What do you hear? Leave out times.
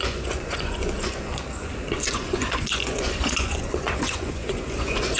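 Close-miked chewing of a mouthful of rice with crisp fried bitter gourd (karela bhaji).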